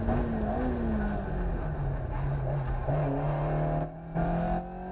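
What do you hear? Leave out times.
Ford Escort Mk II rally car's naturally aspirated 2-litre Cosworth four-cylinder engine at full throttle, heard from inside the cabin. It revs up through the gears, and its note drops sharply at each gear change.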